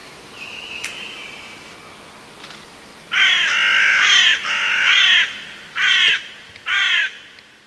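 A crow cawing: five harsh caws in a row starting about a third of the way in, the first one longest. The background fades away to silence near the end.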